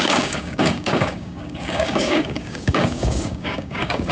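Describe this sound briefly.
Cardboard box and plastic packaging of a toy train set handled by hand as it is opened.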